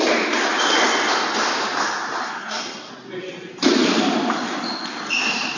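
Indistinct voices in a large hall, with a few short pings of a table tennis ball between points.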